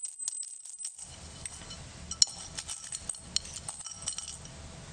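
Metal dog tags clinking and rattling in plastic cups as they are mixed for a lottery draw: many irregular sharp clinks, over a low rumble that comes in about a second in.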